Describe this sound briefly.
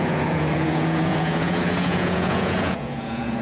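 Engines of several pre-war racing sports cars running hard as they pass through a corner in a group.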